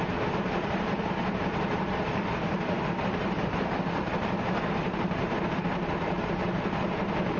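Steady, loud machinery noise, a continuous low rumble with a dense rattle, from a hydraulic sawdust core plug press and its factory surroundings while the press holds pressure during its moulding countdown.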